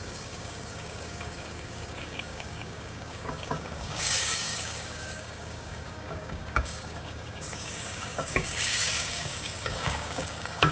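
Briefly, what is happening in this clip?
Pork and chicken frying in a stainless steel pot while being stirred.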